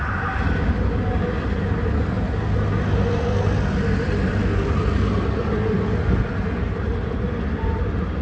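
Busy city street noise: a steady rumble of traffic.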